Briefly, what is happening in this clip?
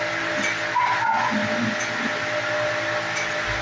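Dog whining briefly a few times.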